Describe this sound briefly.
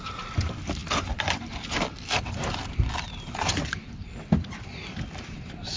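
A fillet knife cutting and scraping against a cutting board as a blue catfish is filleted and skinned, with irregular clicks, taps and scrapes.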